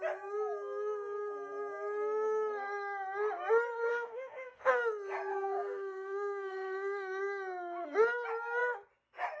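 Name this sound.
dog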